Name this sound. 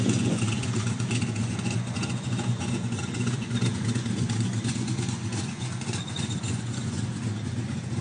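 car engine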